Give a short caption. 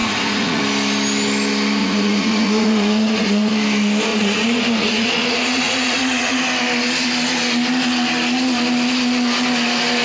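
Diesel pickup truck engine at full throttle pulling a sled.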